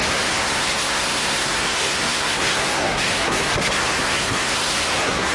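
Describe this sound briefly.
Strong storm wind blasting the phone's microphone in a loud, steady rush of noise, with heavy surf breaking on a rocky shore beneath it.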